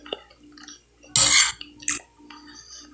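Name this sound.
spoon and plate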